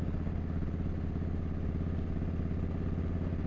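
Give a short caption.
Motorcycle engine running steadily at an even speed: a low drone with no revving, unchanged throughout.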